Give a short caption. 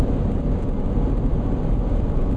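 Steady road noise of a car cruising at highway speed, heard from inside the cabin: a constant low rumble of tyres and engine.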